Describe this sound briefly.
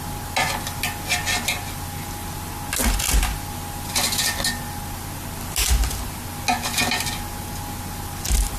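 Kitchenware and utensils clinking and knocking as chicken wings are taken out of an air fryer basket and handled.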